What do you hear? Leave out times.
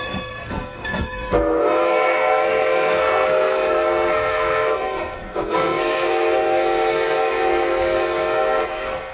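Baldwin 2-10-0 steam locomotive No. 90 working under load, its exhaust beating in a steady rhythm.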